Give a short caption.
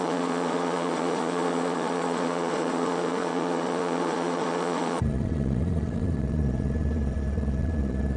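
Helicopter in flight heard from inside the cabin: a loud, steady drone of engine and rotor with a constant hum.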